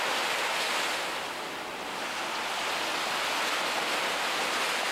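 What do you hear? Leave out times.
Sea surf washing against a breakwater.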